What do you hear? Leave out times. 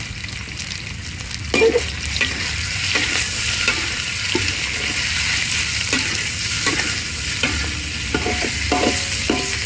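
A metal spatula scraping and clicking against a steel wok while a minced paste fries in oil with a light sizzle.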